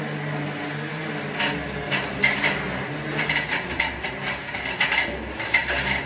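Irregular metallic clinks and knocks, several a second from about one and a half seconds in, as metal parts and tools are handled against an aluminium ladder, over a steady low hum.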